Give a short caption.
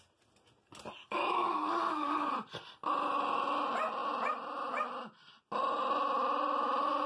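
Small white dog howling.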